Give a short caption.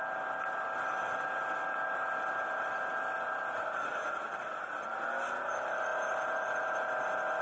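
A boat's motor running steadily under way with a high whine.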